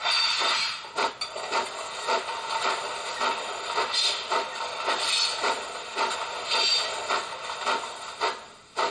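ESU LokSound 5 sound decoder in a 1:32 gauge 1 model of a Prussian T3 steam tank locomotive, playing slow-speed steam chuffs through its loudspeaker, a few beats a second. Short high curve squeals of wheel flanges come in several times over the chuffing.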